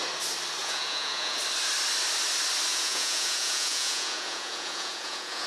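Plastic thermoforming machine with trim press running, giving a steady loud hiss that swells for about two seconds midway, then eases.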